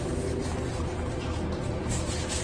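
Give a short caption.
Hands rolling a rope of pretzel dough back and forth on a countertop: a steady rubbing of palms and dough against the hard surface.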